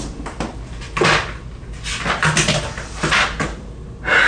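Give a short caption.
Paper and desk handling.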